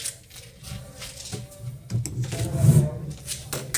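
Footsteps on a tiled floor, heard as a string of short knocks about two a second, with rubbing from the handheld phone. Near the end a hand works a brass door handle.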